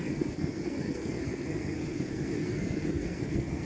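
Wind buffeting the microphone: a steady low rumble with constant small gusty fluctuations.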